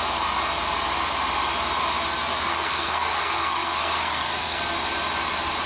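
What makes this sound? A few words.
blower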